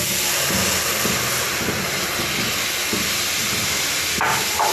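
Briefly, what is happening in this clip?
Milk sizzling in a hot nonstick pan around grated carrot, a steady hiss as it starts to bubble.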